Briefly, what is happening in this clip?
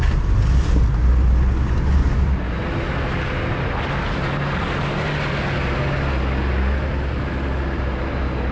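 4WD vehicle driving on a wet gravel track, heard from inside the cab: the engine runs steadily under tyre and road noise.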